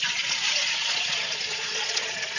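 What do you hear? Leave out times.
Water poured from an aluminium jug into an aluminium cooking pot.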